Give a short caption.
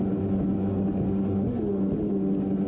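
Jet ski engine running at steady high revs.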